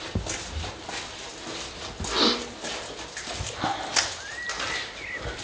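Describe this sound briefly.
Footsteps of a person walking on a stone floor strewn with leaves and grit, in irregular steps.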